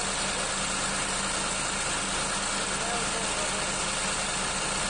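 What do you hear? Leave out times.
John Deere 5210 tractor's three-cylinder diesel engine idling steadily.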